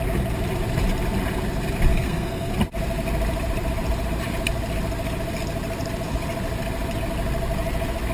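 A small boat's motor running steadily, a constant hum over a low rumble, with a brief dropout about two and a half seconds in.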